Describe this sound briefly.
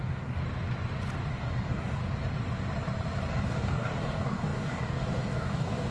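Double-headed diesel train with a Class 50 locomotive leading.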